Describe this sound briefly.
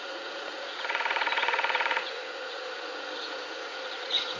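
Nuttall's woodpecker drumming.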